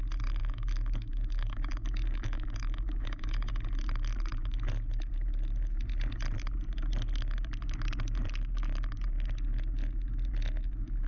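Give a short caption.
Mountain bike rolling over a gravel trail: a loud, steady low rumble with a dense, irregular crackle of tyres on loose stones and rattling from the bike.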